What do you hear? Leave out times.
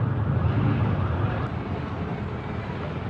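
Busy street traffic noise.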